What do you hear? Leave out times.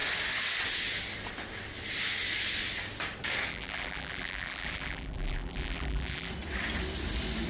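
Irregular rustling and scratching from a home-made wand cat toy being dragged and swished over a rug while cats pounce on it, with scattered light knocks and taps.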